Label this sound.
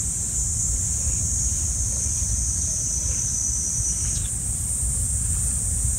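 insects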